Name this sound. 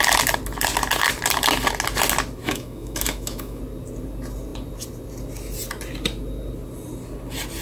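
foil wrapper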